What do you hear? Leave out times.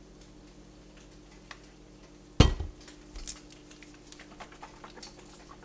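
Kitchen handling sounds: a plastic honey bottle and a creamer tub being put down and opened on a countertop.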